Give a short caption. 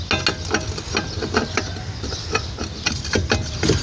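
Metal clicking and clinking of an L-shaped wheel brace turning on a car's lug nuts as they are tightened onto a steel wheel: a run of sharp, irregular clicks.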